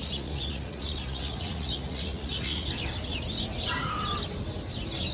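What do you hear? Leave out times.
Domestic turkeys calling: a string of short high chirps throughout.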